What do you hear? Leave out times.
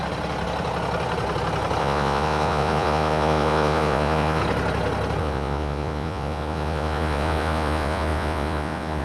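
Diesel engine of a 1994 Mack CH613 tandem-axle truck tractor running as the truck drives.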